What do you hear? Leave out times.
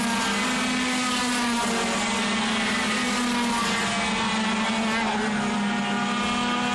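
Several Yamaha two-stroke racing kart engines running at high revs, a loud, steady, dense buzz. A few pitches slide as single karts go by.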